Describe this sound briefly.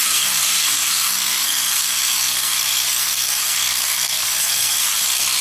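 Handheld cleaning tool with a round brush head running steadily against a wet, foamy vinyl door panel: a constant hiss with a faint low hum under it.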